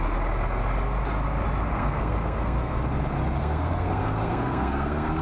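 Yamaha R15 V3's 155 cc single-cylinder engine accelerating hard, its pitch climbing through the second half and dipping at a gear change near the end before climbing again, under a steady rush of wind on the microphone.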